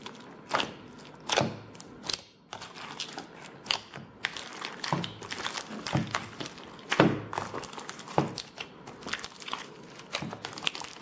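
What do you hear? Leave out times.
Hands squeezing and kneading a jiggly water slime topped with a crust of small beads and glitter, making irregular crackles and pops.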